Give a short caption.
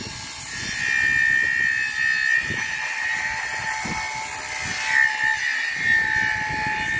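Angle grinder with a cut-off disc cutting through a steel beam, a loud whining grind.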